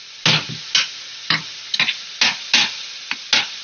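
A metal spoon clinking against a saucepan while stirring melting cheese dip: about eight sharp clicks at an uneven pace, roughly two a second.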